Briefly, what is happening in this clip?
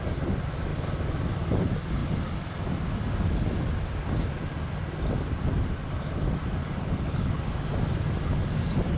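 Wind buffeting the camera microphone on a moving motorcycle, a steady low rumble that covers the bike's engine and tyre noise underneath.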